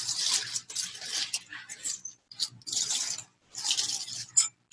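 Thin plastic sheet crackling and rustling in short bursts as it is peeled open off a wet-felted wool piece, checking how far the felting has gone.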